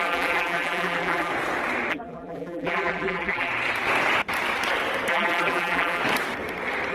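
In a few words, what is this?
applause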